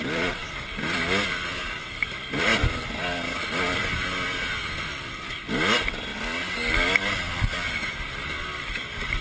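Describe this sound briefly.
Two-stroke enduro dirt bike engine revving up and down again and again as it is ridden hard over a rough dirt track, with wind noise and knocks from the bumps.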